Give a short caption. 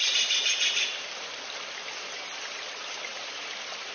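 Forest ambience.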